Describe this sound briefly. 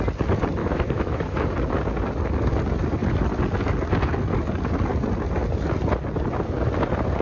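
Open speedboat running fast: a steady mix of engine and rushing water, with heavy wind buffeting the microphone.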